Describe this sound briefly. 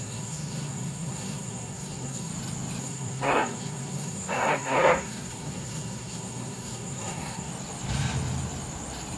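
Night insects trilling steadily at a high pitch, over the low rumble of an approaching diesel freight train that grows slightly louder.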